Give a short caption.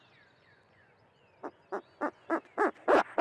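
Barred owl hooting: a run of about nine hoots that come faster and louder, ending in a drawn-out call that falls in pitch, over faint dawn birdsong.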